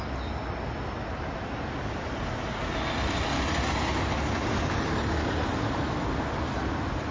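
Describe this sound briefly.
A van drives past on the street.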